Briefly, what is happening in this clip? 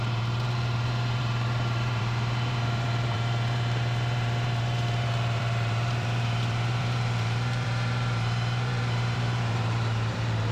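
Cat D3C LGP crawler dozer's diesel engine running steadily while the dozer pushes brush and a small uprooted tree, a continuous low drone with a faint steady whine above it.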